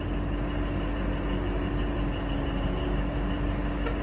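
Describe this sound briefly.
Heavy diesel running of a Komatsu mining excavator and haul truck, steady, with a constant low hum.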